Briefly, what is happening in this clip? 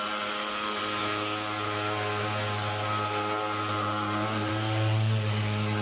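Portable pulse-jet thermal fogging machine running continuously: a loud, steady buzzing drone with a strong low hum, its pitch wavering slightly.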